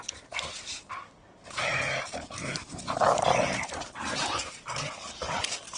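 Two dogs play-fighting, with short bursts of growling; the loudest come about one and a half and three seconds in.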